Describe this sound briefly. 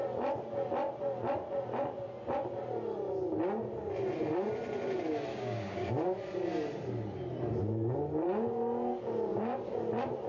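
Nissan GT-R's twin-turbo V6 revved in place again and again, its pitch rising and falling with each blip, with frequent sharp crackles between revs.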